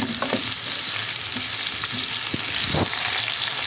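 Chopped green peppers sizzling in a frying pan, stirred with a wooden spoon that knocks against the pan a few times, most strongly about three seconds in.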